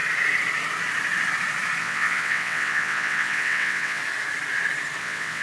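OO gauge model trains running on a garden layout: a steady high whine from the locomotive motors over the rolling of wheels on track.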